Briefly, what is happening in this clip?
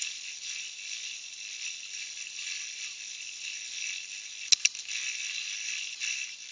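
Kitchen knife blade stroked along a 3000-grit diamond sharpening stone: a faint, steady scraping hiss that swells and fades with the passes.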